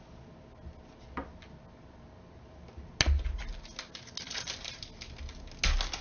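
Trading cards being handled: a sharp tap as cards are set down on a stack, then irregular clicking and rustling of cards in the hands, loudest near the end.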